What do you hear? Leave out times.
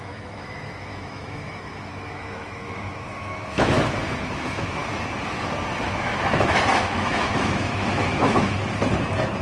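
E235 series electric train running at speed, heard from inside the car: a faint, slightly rising whine of the SiC-VVVF inverter traction motors over rolling noise.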